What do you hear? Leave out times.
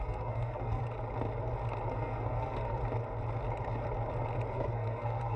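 Steady rumble of wind and road vibration on a handlebar-mounted GoPro Hero 4 as a bicycle rolls along the road, loud and even, with no break.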